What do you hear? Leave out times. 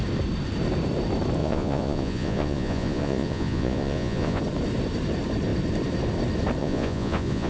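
Steady wind rush and low rumble on the microphone of a camera carried by a rider in motion, with a faint steady high whine underneath.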